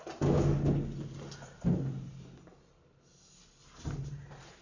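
Footsteps on wooden stairs: three slow, heavy thuds about two seconds apart, the first the loudest.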